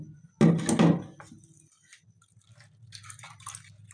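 A few sharp knocks and clinks on a stainless steel mesh strainer, all within about the first second, as the blender jar of chilli sauce is emptied into it. After that comes faint, wet scraping as a spoon stirs the thick blended sauce through the mesh.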